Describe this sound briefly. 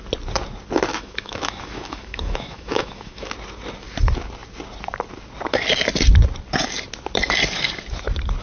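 Close-miked eating sounds of ice cream dessert: wet chewing, lip smacks and small clicks from the mouth, with a fork scraping and tapping on the steel plate.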